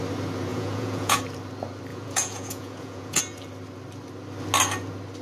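Chicken pieces being mixed by hand in a stainless steel bowl, the bowl clinking sharply four times, about a second apart, over a steady low hum.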